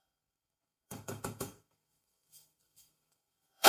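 A quick run of about four knocks, a spatula tapped against the rim of a stainless steel stockpot, then a louder clunk near the end as a kitchen item is handled or set down.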